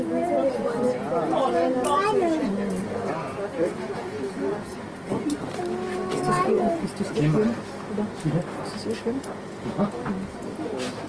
Siller-Straße, Strasshof an der Nordbahn, Österreich - Railway Buffet
Eisenbahnmuseum Strasshof : Buffet in historical railway wagon